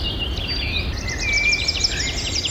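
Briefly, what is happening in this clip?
Wild birds singing.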